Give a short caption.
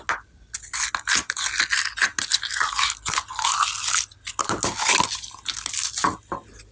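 Plastic cup of glitter slime clicking open.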